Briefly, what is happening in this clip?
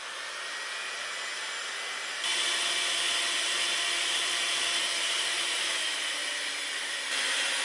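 Electric mixer whipping cream with sugar in a glass measuring cup.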